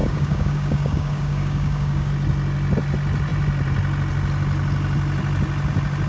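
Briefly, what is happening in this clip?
Engine of an open safari vehicle running as it drives along a dirt track, with many short knocks and rattles from the jolting body.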